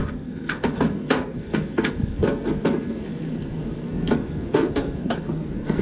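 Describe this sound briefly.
Scattered clicks and knocks of hand work and tool handling on the truck, over a steady background hiss.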